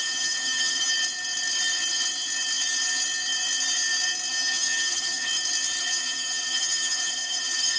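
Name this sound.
crossing bell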